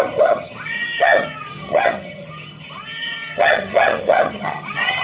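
Cats yowling in a fight standoff: short repeated cries in runs of three or four, broken by longer wails that rise and fall.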